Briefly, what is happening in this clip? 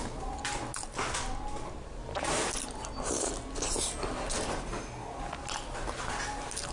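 Close-up eating: bites into a flaky chestnut pastry dipped in milk, with chewing and crisp crunches of the crust at irregular intervals.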